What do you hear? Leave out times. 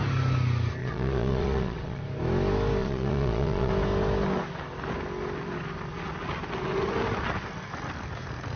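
Engine of a side-by-side dune buggy driving over sand dunes, its pitch rising and falling several times with the throttle over a steady low rumble.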